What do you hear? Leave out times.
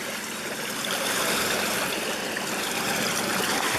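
Water churning and splashing in the propeller wash of a Torqeedo Cruise 4.0 electric outboard running underway. A faint, steady, low-pitched motor whine sits underneath.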